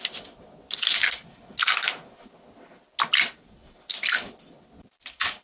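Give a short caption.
Spoons working thick sauce ingredients in a glass bowl: a wooden spoon scraping sticky gochujang onto chili flakes, and a metal measuring spoon clinking against the glass. It comes as a series of short scrapes and squishes with quiet between.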